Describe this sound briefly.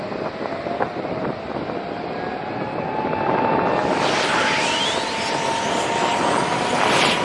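B-52H bomber's Pratt & Whitney TF33 turbofan engines starting up: turbine whines rising in pitch as the engines spool up, over a building rush of jet noise.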